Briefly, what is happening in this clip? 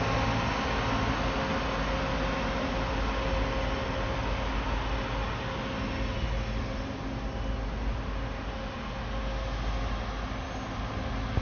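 Diesel-powered railway track maintenance machines running as they pass along the track, a steady engine note with a higher steady tone.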